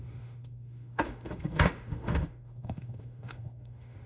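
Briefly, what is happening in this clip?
A run of irregular knocks and clunks from metal parts of an oil burner being handled.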